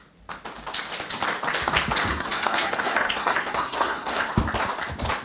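A small audience clapping, starting about half a second in and going on to near the end.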